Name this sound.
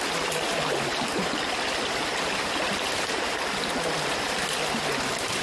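stream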